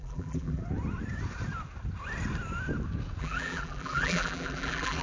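Brushless electric motor of a Losi Super Rock Rey RC truck whining, its pitch rising and falling with the throttle as it runs through the pond and up the bank; the whine cuts off suddenly near the end. Wind rumbles on the microphone underneath.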